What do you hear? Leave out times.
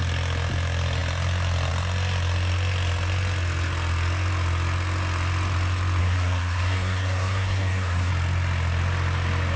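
Farm tractor's diesel engine running steadily with a constant low hum as it pulls a plow through weedy ground.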